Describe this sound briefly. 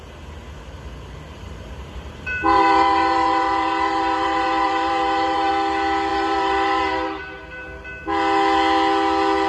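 Horn of an approaching BNSF GE Dash 9 locomotive sounding a multi-note chord in the grade-crossing pattern: long, long, short, long.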